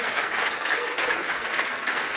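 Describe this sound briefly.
Live audience applauding steadily.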